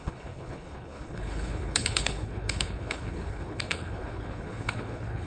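A pen writing in a spiral notebook and desk calculator keys being tapped: a soft steady scratching and rubbing with scattered sharp clicks, in twos and threes, from about a second in.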